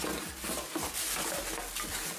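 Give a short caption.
Clear plastic packaging wrap crinkling and rustling as it is handled and pulled out of a cardboard box, a dense crackle of many small snaps throughout.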